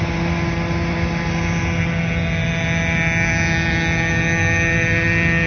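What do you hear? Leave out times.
Nitro (glow-fuel) engine of a radio-controlled model boat running at high revs out on the water: a steady, high buzz that shifts slightly in pitch as the throttle changes.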